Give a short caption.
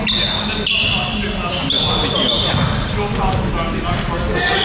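A basketball bouncing repeatedly on a hardwood court, among players' voices, with the echo of a large sports hall.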